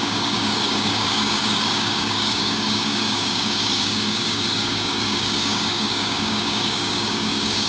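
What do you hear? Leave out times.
Heavy harvest machinery running steadily, its engine a constant hum under a high hiss.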